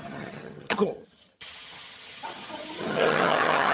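Aerosol can spraying in a continuous hiss that starts abruptly about one and a half seconds in. Studio audience laughter swells over it about three seconds in and is the loudest sound.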